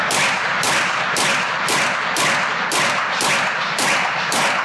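Beretta APX A1 pistol fired rapidly at an even pace, about two shots a second, roughly ten shots, each with a reverberant tail filling the gap to the next.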